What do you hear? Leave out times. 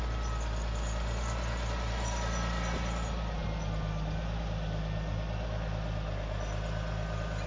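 Farm tractor engines running steadily. First a green tractor with chained tires pulls a manure spreader.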